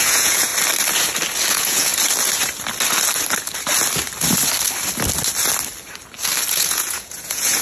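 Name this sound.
footsteps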